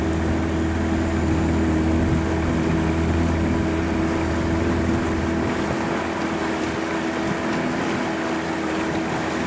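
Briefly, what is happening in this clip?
Small fishing boat's outboard motor running steadily at cruising speed: a constant engine drone with wind and rushing water mixed in.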